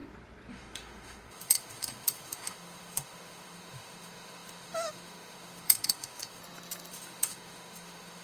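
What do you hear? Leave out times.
Mukbang eating sounds: scattered clicks of a spoon against a rice bowl and of shrimp being handled and peeled, with wet finger-sucking and chewing, over a steady low hum.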